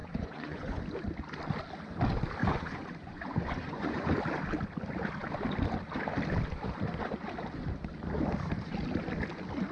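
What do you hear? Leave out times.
Shallow creek water rushing and gurgling over rocks close by, an uneven, constantly changing splashing wash.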